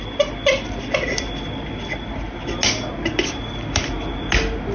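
Small plastic and metal parts of a scale model bus clicking and tapping together as gloved fingers press them into place: about ten sharp, irregular clicks, the loudest near three seconds and four and a half seconds in.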